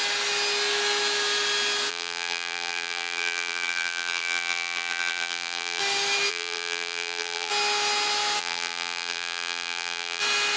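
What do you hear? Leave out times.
Compact handheld router running steadily with a high whine, its bit cutting a groove in a high-density polyethylene board. The pitch wavers slightly as the cutter is fed along the plastic.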